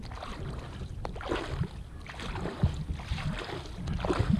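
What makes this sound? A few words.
kayak paddle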